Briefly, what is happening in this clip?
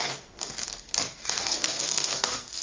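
Blue painter's tape being peeled off clear plastic wrap: a crackly, tearing run of rapid clicks, with the plastic film crinkling.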